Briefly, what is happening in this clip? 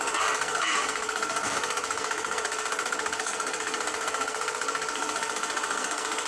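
Film projector running with a steady, rapid mechanical clatter and a motor hum, the sound of an old silent home movie being projected while it is re-filmed.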